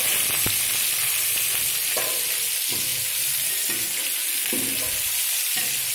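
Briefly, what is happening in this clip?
Onions sizzling in hot oil in a wok, with a slotted metal spoon stirring and scraping in scattered clicks.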